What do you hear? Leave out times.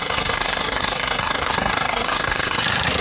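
1928 Lindsay portable air compressor with its single-cylinder Briggs & Stratton Model Q engine running.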